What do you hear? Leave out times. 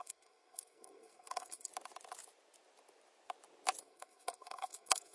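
Paper being handled, folded and creased by hand on a cutting mat: faint rustling and scraping with frequent light taps and clicks.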